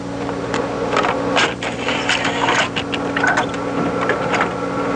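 Irregular mechanical clicking and rattling over a steady low hum.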